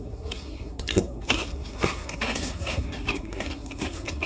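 Crunching and chewing of small, hard, round vanilla biscuits (San Jorge Munición) as two people bite into them, a run of irregular crisp crunches.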